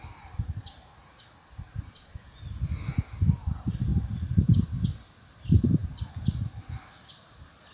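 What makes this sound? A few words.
birds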